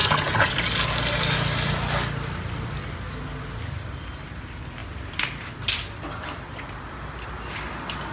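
Water from a garden hose pouring into the plastic tank of a battery knapsack sprayer, filling it. The loud rushing cuts off abruptly about two seconds in. After it, quieter background with two short knocks near the middle.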